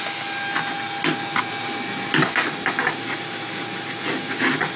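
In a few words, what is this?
mouse click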